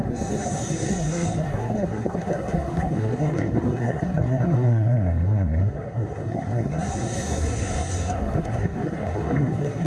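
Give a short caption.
Scuba diver breathing through a regulator underwater.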